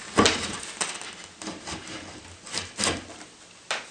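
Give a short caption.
Particleboard furniture panels being handled and pushed together onto wooden dowels: irregular wooden knocks and scraping.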